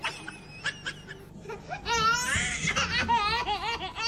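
High-pitched laughter, quiet at first, then loud quick repeated bursts through the second half.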